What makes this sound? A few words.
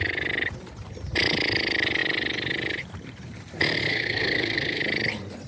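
calf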